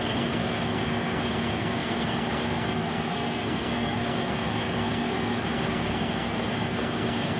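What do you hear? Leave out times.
Cummins KTA50-G8 V16 turbocharged diesel generator engine running at steady speed.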